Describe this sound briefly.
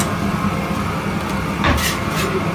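Round metal künefe pans clanking against the gas burner grate and counter as a cooked künefe is turned out.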